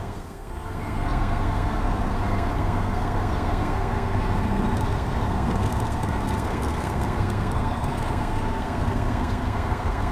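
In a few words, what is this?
road roller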